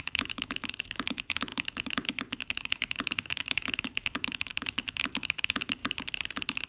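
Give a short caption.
Fast, steady typing on a Mode Eighty custom mechanical keyboard with an aluminium plate, foam-filled stack-mounted case, stock Clackbits linear switches and GMK doubleshot ABS keycaps: a dense, unbroken stream of keystroke clacks without pauses.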